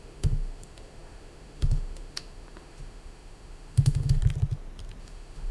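Keystrokes on a computer keyboard: a few separate key presses, then a quicker run of several keys about four seconds in, as a word is typed.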